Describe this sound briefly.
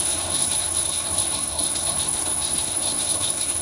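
Mini lathe running under power with a steady motor whine while a 1/8 BSP tap cuts a thread in a brass part.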